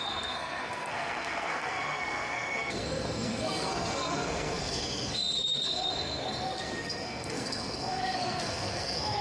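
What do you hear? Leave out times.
Live indoor basketball game in a gym.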